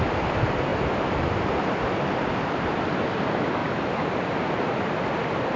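River water rushing, a steady even noise of running water.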